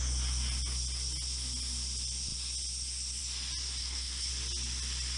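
Sandblaster nozzle blasting abrasive against the rusty steel chassis and leaf spring of a Toyota Hilux: a steady, loud high hiss of air and grit, with a low rumble underneath.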